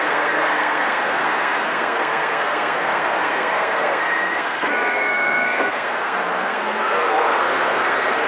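CB radio receiver on channel 28 passing steady static hiss between transmissions, with a few faint steady whistle tones coming and going about halfway through.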